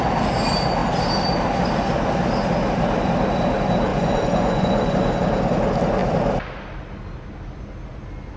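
Passenger railway coach rolling close by: a loud, even rumble of wheels on the rails with thin, steady high-pitched squealing tones above it. About six and a half seconds in it cuts off abruptly to much quieter rail-yard noise with a low steady hum.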